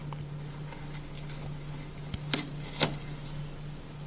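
Small paperboard box being opened by hand: faint rubbing of card, with two sharp little snaps about half a second apart in the second half as the flaps come free. A steady low hum runs underneath.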